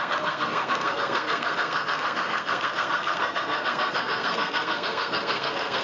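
Model freight train running past on its layout track, making a fast, even mechanical rattle from its wheels and running gear.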